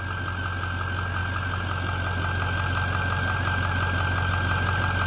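6.4L Power Stroke V8 diesel idling with a steady high-pitched whine over its even clatter. The squealing/whining noise is the sign of air trapped in the fuel cooling system's coolant loop.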